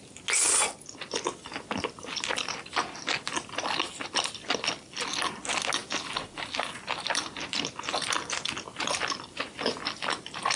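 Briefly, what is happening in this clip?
Close-miked biting and chewing of spicy-sauced seafood such as octopus tentacle: a constant run of wet smacks and small crunchy clicks.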